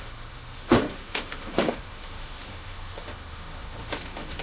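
A few sharp knocks and clunks, four in the first two seconds, the loudest about a second in, over a steady low hum.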